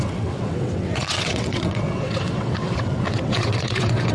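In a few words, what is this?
candy wrapper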